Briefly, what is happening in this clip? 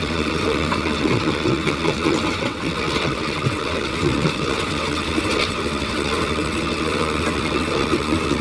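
Mobile jaw stone crusher at work: its engine running steadily, with a continuous clatter of stone being crushed and carried up the conveyor.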